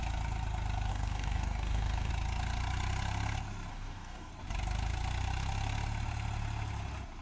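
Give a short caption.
Diesel tractor engine running hard and steadily, its level dropping and jumping back abruptly several times.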